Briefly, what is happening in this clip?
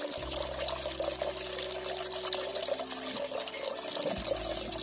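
Water pouring from metal pipe spouts into a stone trough, a steady splashing stream.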